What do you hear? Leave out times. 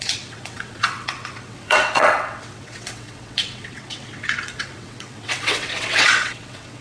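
Making muffin batter in a glass mixing bowl.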